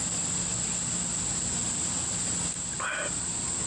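Steady high-pitched insect chorus. About three seconds in, a click and a short breathy sound as a man finishes a sip from a glass.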